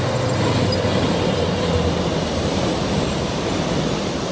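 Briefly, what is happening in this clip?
Trains running across a steel railway bridge.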